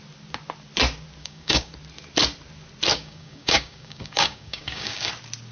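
Fingertips poking down into a slab of thick pink glitter slime: six sharp pops, about one every two-thirds of a second, followed by a softer crackle.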